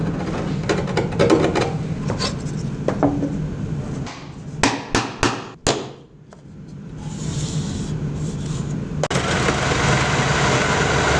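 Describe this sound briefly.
A run of woodworking sounds: quick rasping strokes on wood.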